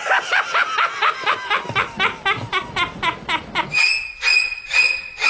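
A fast run of short, high, squeaky pitched calls, about five a second, each dipping in pitch, for about four seconds. Then it switches to a pulsing steady tone, about three pulses a second.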